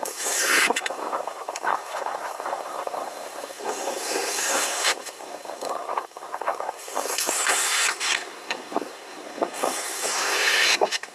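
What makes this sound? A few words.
screw gun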